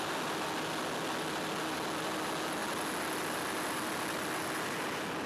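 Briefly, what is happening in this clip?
Perkins 4006 six-cylinder diesel generator engine running loud and steady.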